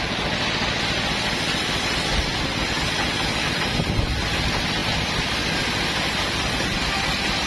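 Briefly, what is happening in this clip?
Steady running noise of sawmill machinery.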